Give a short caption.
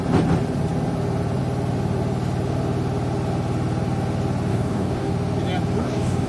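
Small tourist train's engine running steadily at idle, heard from aboard the carriage.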